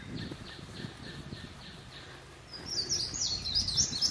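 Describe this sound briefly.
Songbirds singing.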